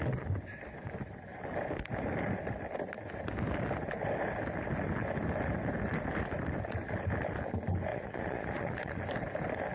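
Gusty storm wind buffeting the camera's microphone, a heavy rumbling rush that swells and dips, with scattered sharp ticks throughout.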